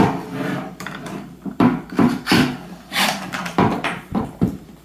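Clatter of 3D-printed shotgun parts being handled: a string of sharp knocks and scrapes as the plastic fore end with its metal barrel is lifted off a wooden table and slid onto the receiver's threaded steel frame rods.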